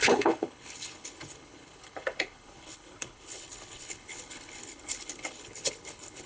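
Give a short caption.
Scattered light metal clicks and taps of hand work on a 1970 Briggs & Stratton 2 hp engine, as the wire-mesh rotating screen is pried off its flywheel. A handful of sharper clicks stand out, with quiet between.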